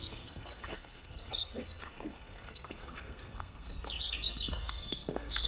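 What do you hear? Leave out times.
Small songbirds singing.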